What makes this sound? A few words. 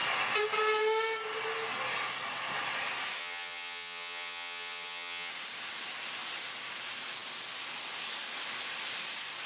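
steam locomotive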